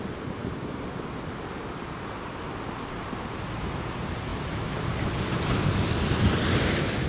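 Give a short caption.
Small waves washing up onto a sandy beach.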